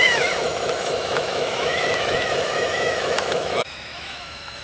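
Radio-controlled scale wheel loader working: small electric motors whining up and down in pitch over a dense steady mechanical noise as the bucket arm is lowered. A little over three and a half seconds in, the sound drops suddenly to a much quieter, thinner whine.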